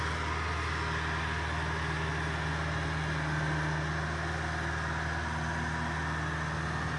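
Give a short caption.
Kubota DC-70 combine harvester's diesel engine running steadily, with a continuous whir of machinery as the tracked machine drives along.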